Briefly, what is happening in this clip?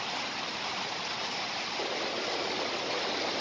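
Mountain stream rushing and splashing over rocks and a small waterfall: a steady, loud rush of water.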